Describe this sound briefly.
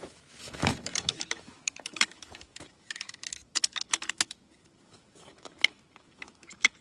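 Shock-corded aluminium poles of a Helinox folding camp chair's frame clicking and clinking together as the frame is pulled out and unfolded, a string of sharp metallic clicks, some with a short ring, over rustling of the chair's fabric and stuff sack.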